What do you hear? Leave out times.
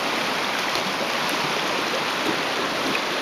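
Shallow stream running steadily over rocks, a constant rushing of water.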